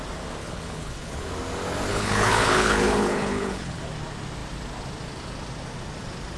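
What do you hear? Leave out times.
City street traffic with engines running and vehicles moving past.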